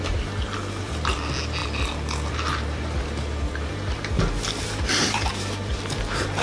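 Eating and table-handling sounds: chewing, with a sharp knock at the start, scattered clicks, and a short rustle of paper and cardboard packaging about four and a half seconds in, over a low steady hum.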